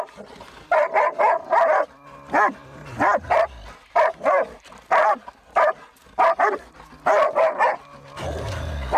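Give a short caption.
Pig-hunting dog bay-barking at a wild boar held up in a cave.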